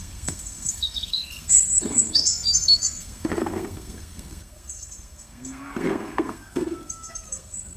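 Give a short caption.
Cattle mooing several times.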